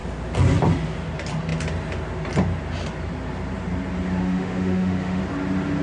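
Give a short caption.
An interior door being shut.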